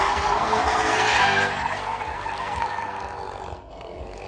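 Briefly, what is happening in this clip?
A drifting car's engine revving up and down as its rear tyres screech and slide.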